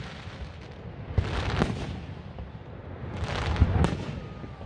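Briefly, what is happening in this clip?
Aerial fireworks shells bursting.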